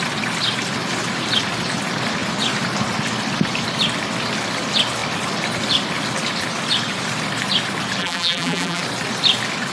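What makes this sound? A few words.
water, bird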